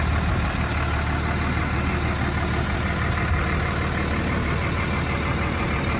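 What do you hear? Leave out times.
A 5.9L 24-valve Cummins inline-six turbodiesel in a Dodge Ram 2500 idling steadily with diesel clatter.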